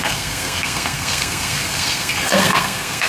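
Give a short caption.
Hot oil sizzling steadily as puli pitha dumplings deep-fry in a pan. Metal tongs and a slotted spoon click against the pan as the fried pieces are lifted out.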